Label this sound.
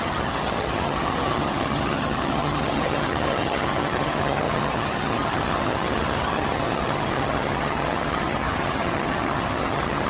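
traffic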